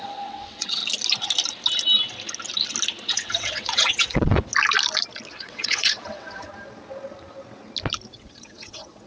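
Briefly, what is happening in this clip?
Cold water pouring and splashing into a plastic bowl of cooked sabudana (tapioca pearls) as they are rinsed to cool them, in uneven spurts.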